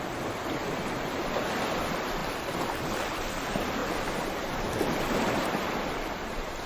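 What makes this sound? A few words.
rain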